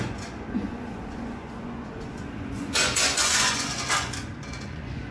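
A wire oven rack with a hot metal pizza pan on it is taken out of the oven and set down on a countertop: a knock at the start, then a metal clatter lasting about a second, some three seconds in.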